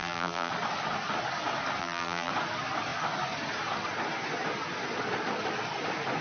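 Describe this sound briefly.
Steady rushing of a forest stream and small waterfall, an even noise without rhythm or pitch.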